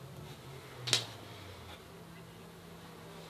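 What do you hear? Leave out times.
Scattered sharp clicks and light taps, about eight at uneven intervals, from a metal palette knife working wet white paint over a stretched canvas. A faint low hum lies under them.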